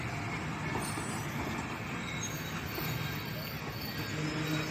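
Passenger coaches of a Pakistan Railways express train rolling past at speed: a steady, loud rumble and rush of steel wheels on the rails, with thin high wheel squeals now and then in the second half.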